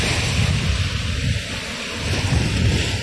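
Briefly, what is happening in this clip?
Small waves washing up and running back on a sandy shore, a steady rushing wash, with wind buffeting the microphone in low gusty rumbles.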